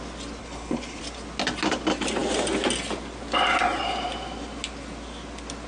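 Small plastic clicks and rattles of a toaster's wire harness and connectors being handled, with a quick cluster of sharp clicks about two seconds in and a brief scraping rustle a little before four seconds.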